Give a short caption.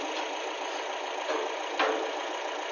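An engine idling steadily.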